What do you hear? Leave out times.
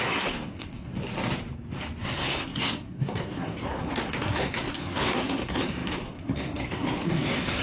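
Wrapping paper being torn and crinkled off a gift box in irregular ripping bursts.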